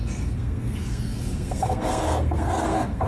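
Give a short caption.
Brass bezel pusher rubbing and scraping on a sterling silver bezel, pressing it down over a moss agate cabochon to set the stone.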